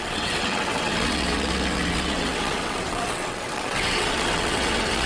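Mitsubishi Fuso Canter truck's diesel engine revving under load as the truck climbs its front wheels onto concrete blocks; the revs rise and fall once about a second in.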